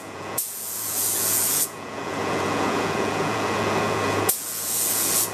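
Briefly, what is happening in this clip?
Spray gun hissing as it lays clear coat onto a distressed, powder-glazed wood cabinet panel, in passes with short breaks where the trigger is let off. A steady low hum runs underneath.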